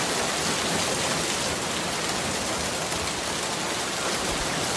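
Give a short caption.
Steady recorded rain, an even hiss of rainfall without any change. This is the masking layer laid over a subliminal affirmations track.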